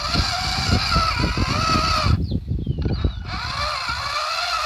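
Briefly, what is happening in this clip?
Radio-controlled toy tractor's small electric motor and gearbox whining as it drives over gravel, the pitch wavering with speed and the whine cutting out briefly several times, over a low rumble.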